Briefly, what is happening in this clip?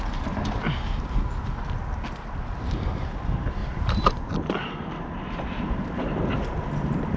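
Wind buffeting the microphone of a bicycle-mounted action camera as the bike rides along a street, with tyre noise and scattered clicks and rattles from the bike.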